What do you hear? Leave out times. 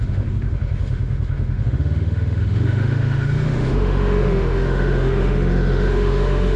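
Side-by-side UTV engine running under load on a dirt trail.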